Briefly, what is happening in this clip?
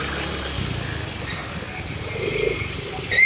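Motorcycle riding in slow traffic: a steady low engine and road rumble.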